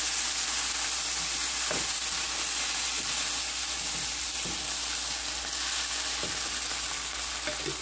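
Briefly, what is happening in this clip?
A red onion-and-berbere paste frying in a nonstick pan with a steady sizzle.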